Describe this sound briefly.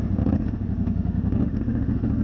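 Triumph Scrambler 1200 XC's 1200 cc parallel-twin engine running under way, heard from the rider's position.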